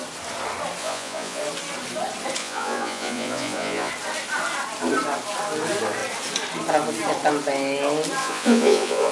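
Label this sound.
crowd chatter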